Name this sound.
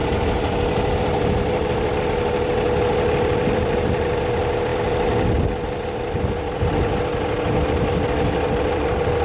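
truck engine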